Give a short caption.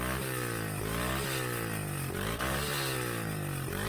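Honda Monkey 125's single-cylinder four-stroke engine revved repeatedly through an aftermarket Tenshi exhaust. The pitch rises and falls several times; loud.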